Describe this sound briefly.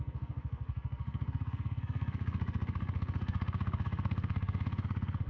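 Motorcycle engine running steadily while under way, a continuous low rumble with wind noise on the microphone.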